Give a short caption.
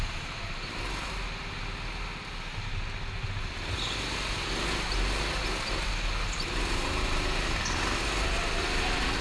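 Go-kart's small engine heard from onboard, its pitch rising and falling again and again as it speeds up and backs off through the corners, over a steady low rumble.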